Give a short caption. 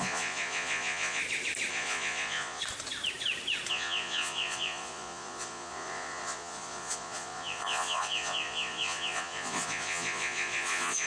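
A songbird singing.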